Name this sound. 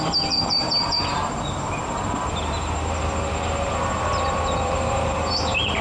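bird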